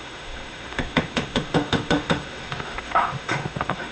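Metal ladle clinking against the side of a large metal stockpot of soup: a quick run of sharp clinks about a second in, then a few more, one ringing briefly, near the end.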